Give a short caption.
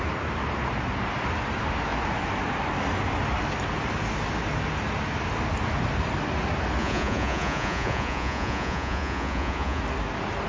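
City street traffic: cars and buses passing, a steady wash of engine and tyre noise.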